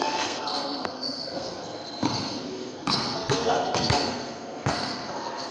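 A basketball being dribbled on a hard court floor close by: four sharp thuds, the last three about two-thirds of a second apart, with voices in the background.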